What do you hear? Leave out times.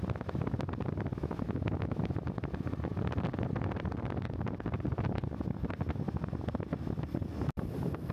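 Heavy wind buffeting on the microphone of a camera moving along with a motorbike, with the bike's running noise underneath.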